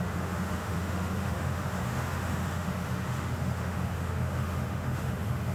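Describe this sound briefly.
Passenger ferry's engines running with a steady low drone under wind and water noise, heard on board as the ferry comes alongside the wharf.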